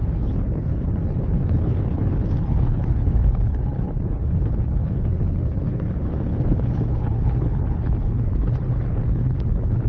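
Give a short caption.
Inside the cabin of a Honda Accord with the 2.0-litre turbo engine on a fast lap of a wet track: a steady deep rumble of road and tyre noise, with the engine note faintly rising and falling as the car accelerates and slows through the corners.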